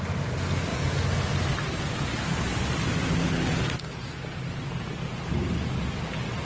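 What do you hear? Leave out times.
Wind buffeting the microphone outdoors.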